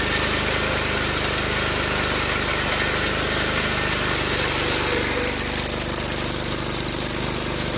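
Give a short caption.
John Deere lawn tractor's engine running as the tractor drives.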